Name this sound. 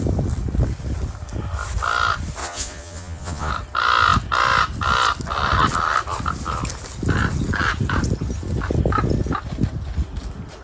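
raven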